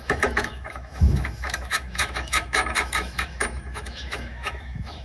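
Small metal clicks as a nut is threaded by hand onto the top stud of a rear shock absorber, quickening to several clicks a second, with one dull thump about a second in.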